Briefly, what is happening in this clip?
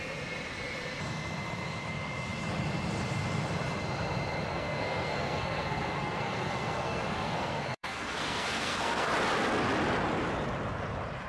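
Jet engines of F-4 Phantom fighter jets flying past: a steady jet noise with a high whine that builds slowly. After a brief break it swells into a louder pass and fades away.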